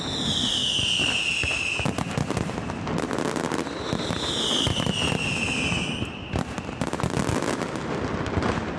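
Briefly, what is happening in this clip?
Castillo aerial fireworks display.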